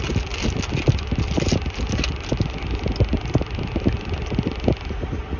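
Steady low hum of a car's engine and air conditioning running, heard inside the cabin, with many small irregular clicks and crackles over it.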